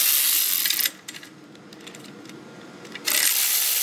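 Cordless 12V electric ratchet running as it backs off the cylinder-head nuts of a Yamaha Zuma two-stroke scooter engine. It whirrs for about a second, stops for about two seconds with a few faint clicks, then runs again near the end.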